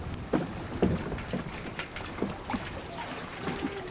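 Water lapping against a dock and small moored boats, with a few soft knocks over a steady hiss.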